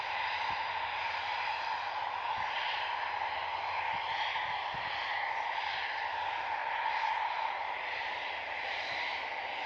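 Eurofighter Typhoon's twin Eurojet EJ200 turbofans whining steadily at low taxi power as the jet rolls past.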